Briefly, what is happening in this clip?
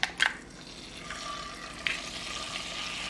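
Pans and utensils clattering in a few sharp knocks.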